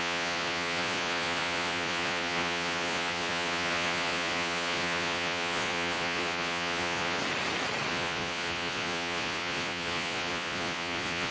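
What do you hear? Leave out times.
A 16,000-count string of firecrackers going off, a dense, unbroken crackle of rapid small bangs at a steady loudness.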